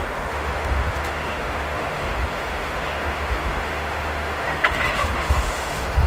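A male wild turkey gobbling faintly: one quick rattling string of notes about four and a half seconds in. A few low thumps come near the end.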